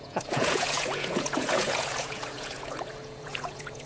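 Water splashing in a shallow reservoir margin as a released carp kicks free of the angler's hands and swims off, the splashing strongest about half a second in and then dying away. A few sharp knocks come just before it.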